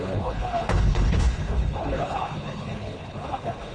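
A man talking through a stage PA, with two loud thumps about a second in, a quarter of a second apart.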